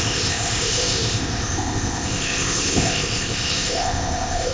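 Steady whooshing background noise, with one light click near the end.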